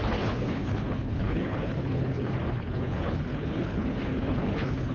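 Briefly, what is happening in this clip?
Polaris ATV engine running under way at riding speed, its pitch stepping up and down as the throttle changes, with wind noise on the microphone.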